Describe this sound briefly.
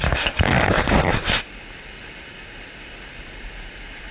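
Small mountain brook running over rocks, a faint steady rush of water.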